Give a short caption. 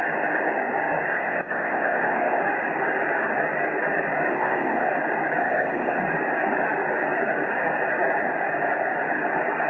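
Steady hiss of band noise from a Yaesu transceiver's speaker receiving on lower sideband, cut off sharply above and below by the receive filter.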